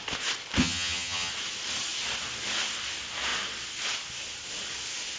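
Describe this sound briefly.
Hand wet sanding of a polycrylic-finished wooden tabletop with 500-grit sandpaper on a small sanding block: a steady soft hiss of the wet paper rubbing over the finish, taking down its high spots.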